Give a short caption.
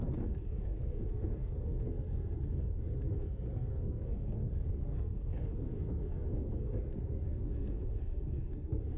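Wind buffeting the microphone of a camera on a cyclocross bike at race speed, over the rumble of the tyres on a dirt course. Scattered small clicks and rattles run through it.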